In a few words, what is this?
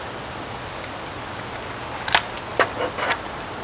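rifle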